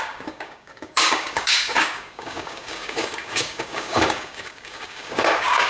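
Gear handling during an airsoft AK magazine change: a magazine being dug out of a pouch on a Smersh load-bearing vest, with fabric rustling and irregular plastic knocks and clatters. The loudest knocks come about a second in and again near the end.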